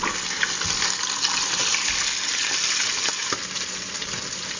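Breaded bullhead fillets shallow-frying in hot oil in a pan, sizzling steadily with scattered small pops.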